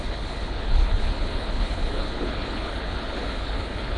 夫人村, Nangan Township - Near the sea
Sound of the waves, Housing renovation, Standing on the rocky shore